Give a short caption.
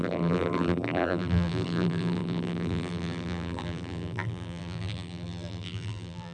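Wooden rake dragged through a layer of palay (unhusked rice) spread out to dry, a grainy hiss of rice kernels shifting. Several loud low rumbling bursts come and go over it.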